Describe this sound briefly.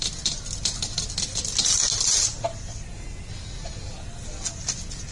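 Foam brush dabbing and scrubbing on a foam-board craft letter: a faint, fast patter of soft scratchy taps.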